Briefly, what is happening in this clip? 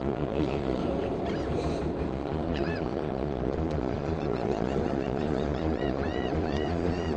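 Steady low rumble of a fishing boat on the water.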